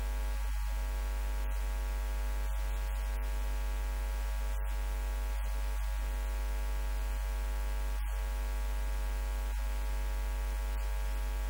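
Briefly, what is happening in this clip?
Steady electrical mains hum: a low buzz with a stack of evenly spaced higher tones, unchanging.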